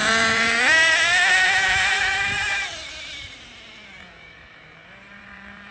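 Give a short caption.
Traxxas Nitro Rustler's freshly broken-in Pro 15 nitro engine running, its pitch rising and falling with the throttle.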